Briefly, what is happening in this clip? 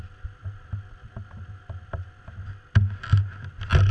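Snowmobile engine idling steadily.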